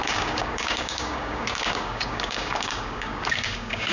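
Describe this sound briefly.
Dry reginette pasta being handled.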